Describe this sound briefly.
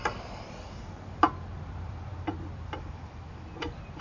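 Four-way lug wrench clinking on a trailer wheel's lug nuts as they are tightened: short, sharp metallic clicks at irregular intervals, a few in quick pairs, over a steady low hum.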